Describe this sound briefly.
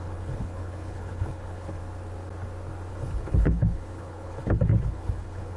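Steady electrical hum picked up by a computer's microphone.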